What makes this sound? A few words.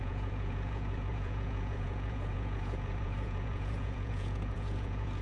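generator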